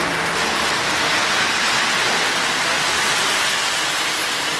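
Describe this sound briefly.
Model trains running on the layout's track: a steady rushing rumble of wheels on the rails as two trains pass each other.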